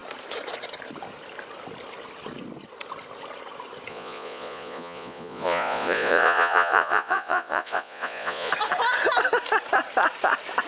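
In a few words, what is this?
water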